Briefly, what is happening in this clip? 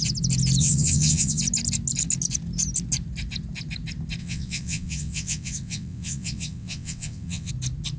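Newly hatched kingfisher nestlings begging inside their burrow nest.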